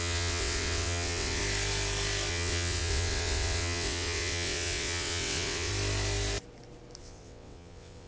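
Bench polishing motor running with its buffing wheel spinning, a steady hum with a hiss as a watch bracelet is buffed against the wheel. The sound cuts off suddenly about six seconds in, leaving only faint rubbing of a cloth on a watch bezel.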